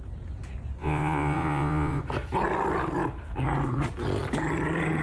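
Dog growling in four long stretches separated by short breaks, starting about half a second in.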